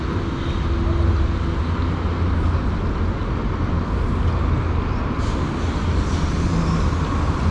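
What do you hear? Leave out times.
Steady rush of a fast-flowing stream, with a deep rumble underneath.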